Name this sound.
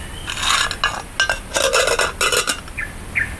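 pot lid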